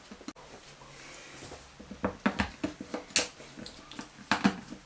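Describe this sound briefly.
Irregular clicks, knocks and scraping of hands and a screwdriver working on a plastic baby-stroller wheel and its rubber tyre while the wheel is taken apart.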